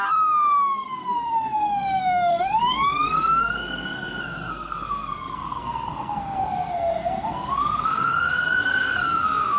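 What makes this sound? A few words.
siren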